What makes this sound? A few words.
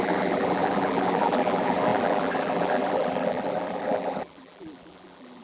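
model train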